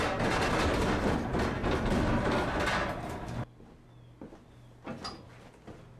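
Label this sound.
lawn mower engine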